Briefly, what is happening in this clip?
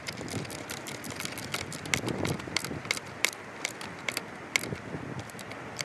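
Irregular small metal clicks and clinks of skateboard truck hardware as a wheel is fitted on the axle and the axle nut is turned by hand.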